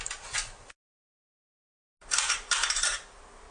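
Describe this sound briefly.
Thin metal parts of a PC case clinking and rattling as hands remove the expansion-slot covers to make room for a graphics card, with many small taps and clicks.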